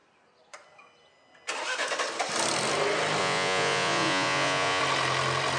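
A single click about half a second in, then, about one and a half seconds in, the Alfa Romeo Giulia's turbocharged engine starts and settles into a steady idle. It is breathing through a newly fitted aftermarket air intake, which makes it sound louder than stock.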